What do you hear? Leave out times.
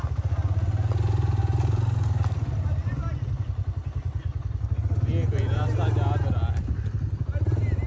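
Motorcycle engine running steadily at low speed while the bike rides slowly over a rough dirt track.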